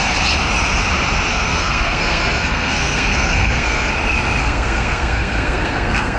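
Quadcopter camera drone's propellers whirring steadily, with a high whine that fades about four seconds in.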